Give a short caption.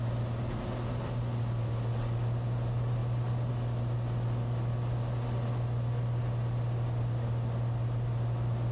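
Cessna 182's piston engine and propeller droning steadily in flight, one even low hum with no change in pitch or level.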